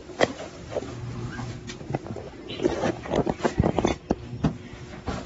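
Hunter ceiling fan running with a faint low motor hum, with scattered light clicks and ticks at irregular intervals.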